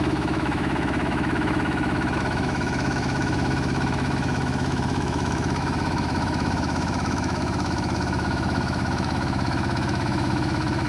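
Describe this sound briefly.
Quick H-140 R mini rice combine harvester running steadily as it cuts and threshes rice.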